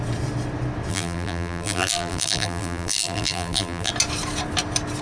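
Metal wrench working a stubborn nut on the fan clutch of an engine cooling fan: irregular sharp metallic clicks and clinks, starting about two seconds in, over a steady low hum.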